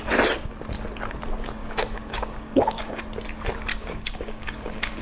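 Close-miked mouth sounds of someone chewing soft, fatty braised pork belly: a steady run of wet smacks and sticky clicks. There is a short breathy hiss about half a second in.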